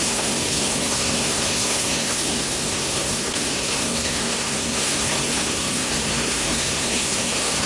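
Sliced bell peppers sizzling steadily in hot olive oil and garlic in a stainless steel frying pan as more strips are dropped in by hand.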